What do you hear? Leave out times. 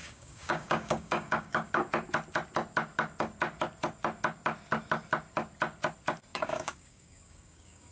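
Kitchen utensils knocking during food preparation: irregular sharp strikes and clatter.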